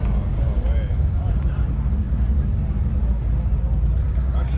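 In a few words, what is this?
car engine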